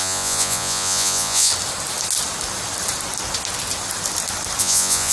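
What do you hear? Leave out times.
Meat sizzling on a wire grill over hot charcoal: a steady hiss with sharp pops and crackles now and then.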